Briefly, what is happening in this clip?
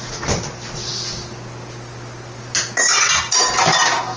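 Dishes, pans and cutlery knocking and clinking on a kitchen counter: a few separate knocks.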